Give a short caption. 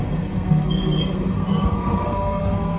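Tosaden tram running, heard from the driver's cab. Its nose-suspended (tsurikake) traction motors and gearing give a steady low hum with several held whining tones above it, over the rumble of wheels on the rails.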